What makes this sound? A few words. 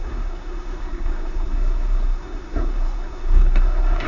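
car engine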